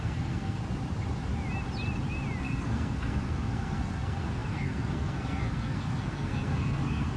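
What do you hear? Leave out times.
Steady low outdoor rumble like distant traffic, with small songbirds chirping faintly over it: short high chips in quick runs of three or four, repeated several times, and a few brief downward slurred notes.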